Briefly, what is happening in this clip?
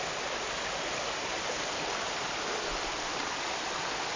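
Running water of the Valmolina torrent flowing over stones, a steady rushing noise that grows slowly louder.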